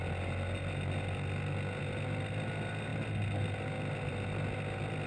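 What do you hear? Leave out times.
Caged racing go-kart's small engine running at speed, heard on board as a loud, steady drone among the engines of other karts.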